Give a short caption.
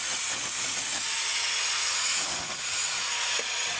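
Einhell hammer drill with a long masonry bit drilling out the mortar joints between bricks, running almost continuously with a steady high whine as it is worked along the joint.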